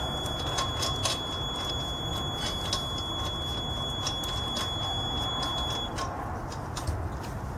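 Light irregular metal clicks and clinks from hand work at a car's wheel hub, as the wheel is being fastened. A steady high-pitched whine runs under them and cuts off suddenly about six seconds in, over a low rumble.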